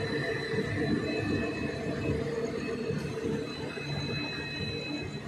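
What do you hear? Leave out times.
Passenger train coaches running into a station, heard from the open coach doorway: a steady rumble of wheels on rail with a thin high whine, easing slightly as the train slows.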